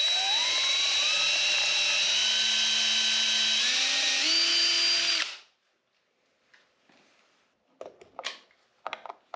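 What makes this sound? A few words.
drill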